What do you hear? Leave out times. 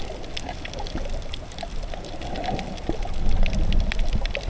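Underwater sound heard through a GoPro's waterproof housing.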